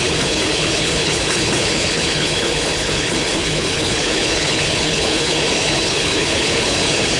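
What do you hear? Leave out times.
Freight train of open-top coal cars rolling past at close range: a steady, loud rumble of steel wheels on rail with a faint, thin high wheel squeal over it.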